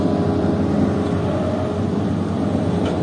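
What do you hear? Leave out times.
Heavy diesel engines of a Hitachi crawler excavator and Mitsubishi dump trucks running steadily, with a handful of sharp knocks and clanks as the bucket works and drops gravel into a steel truck bed.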